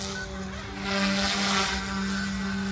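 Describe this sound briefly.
Mikado Logo 200 electric RC helicopter buzzing in flight, its rotor pitch wavering and swelling with each manoeuvre.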